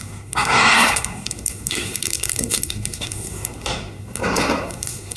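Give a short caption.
A cockatoo chewing and tearing at a crinkly fabric toy with its beak.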